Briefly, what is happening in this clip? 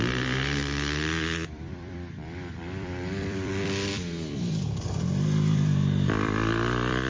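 Pit bike's four-stroke single-cylinder engine revving up and backing off again and again as it is ridden round a dirt track, the pitch climbing through each gear and dropping between.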